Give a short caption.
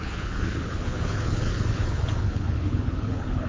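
Town-centre street traffic: motor vehicles passing close by over a steady traffic hum.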